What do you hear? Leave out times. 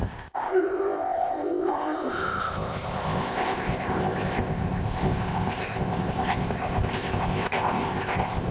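Indian Railways express train (the 15548 Jaynagar Antyodaya Express) running through a station without stopping.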